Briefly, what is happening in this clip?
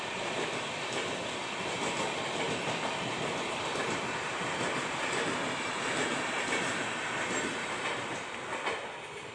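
Express train's LHB passenger coaches running past close by, their wheels clattering steadily over the rails.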